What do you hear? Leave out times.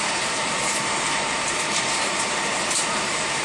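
Steady Airbus A320 cabin noise: an even rush from the IAE V2527 engines and the air-conditioning, with a thin steady whine.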